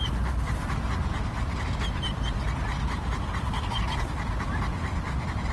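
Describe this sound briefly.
Dogo Argentino and Cane Corso panting steadily, with a few faint high chirps now and then.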